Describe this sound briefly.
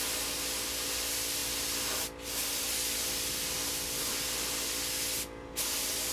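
Gravity-feed paint spray gun spraying clear coat.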